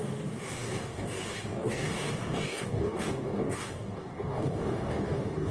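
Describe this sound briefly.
ScotRail electric multiple unit running alongside the platform with a steady low rumble.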